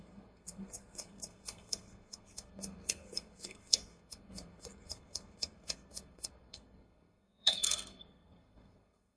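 Short scratchy scrubbing strokes on a laptop logic board, about four a second, as the area around a freshly replaced USB-C controller chip is cleaned. A single louder scrape comes about seven and a half seconds in.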